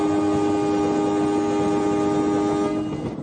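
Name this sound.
train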